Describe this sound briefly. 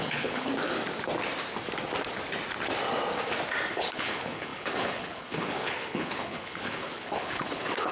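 Footsteps of several people walking up a cave path and steps: irregular scuffs and taps, with faint voices in the background.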